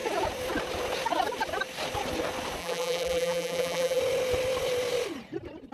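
Canister vacuum cleaner running with a steady whine while its nozzle is worked over the rug, then switched off about five seconds in, its motor whine dropping as it winds down. A few light knocks follow.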